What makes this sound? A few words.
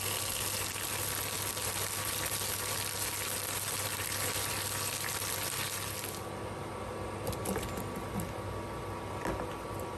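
frying pan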